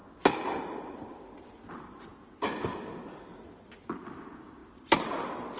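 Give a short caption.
Tennis serve and baseline rally.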